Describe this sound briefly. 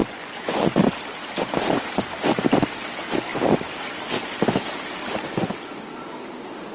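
Steady rushing, wind-like noise with a dozen or so irregular short crackles and rustles.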